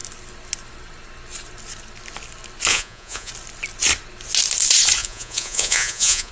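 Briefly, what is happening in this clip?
Fingers pressing and poking into a tub of white slime, making crackly pops and tearing sounds.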